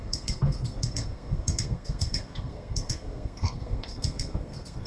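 Many faint, irregular button clicks, often in quick pairs, from buttons being pressed one after another.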